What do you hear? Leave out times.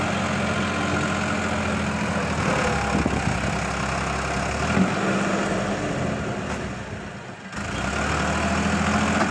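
Diesel tractor engine running hard under load as it hauls a heavily loaded soil trailer out of soft ground, rising in pitch at times as it is revved.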